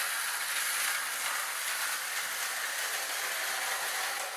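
Two wound-up clockwork toy cars from a vintage Marx Motorway set running on their track, their spring-driven gear trains giving a steady, high-pitched whirr. They run painfully slow, with no real power, the sign of a fault in the clockwork drive.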